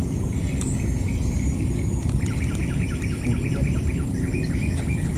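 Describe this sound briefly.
Outdoor ambience: a steady low rumble.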